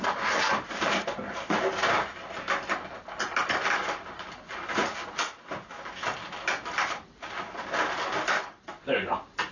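Clear plastic blister tray and cardboard action-figure box being handled, rustling and crinkling in irregular bursts as the tray is slid out and set down.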